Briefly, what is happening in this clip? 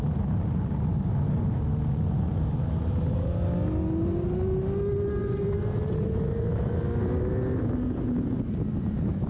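Suzuki sport bike engine running hard, heard from a camera mounted on the bike, under dense wind rush. The engine note climbs in pitch again and again as the bike accelerates.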